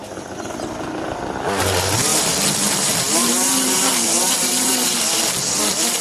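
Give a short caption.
String trimmer running at high speed, its line cutting through long grass.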